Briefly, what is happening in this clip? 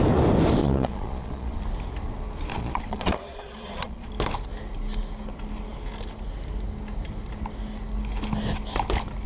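BMX bike riding over concrete.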